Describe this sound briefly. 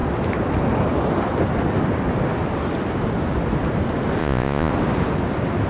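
Steady wash of small surf waves and water around a wading angler, with wind on the microphone.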